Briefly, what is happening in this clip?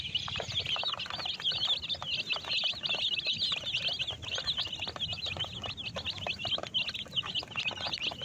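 A flock of baby chicks peeping shrilly and constantly, many voices overlapping, with scattered light clicks.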